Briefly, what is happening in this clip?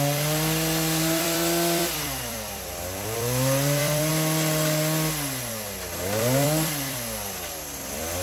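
A power tool's motor speeding up and slowing down over and over, with a rough cutting noise and a steady high whine.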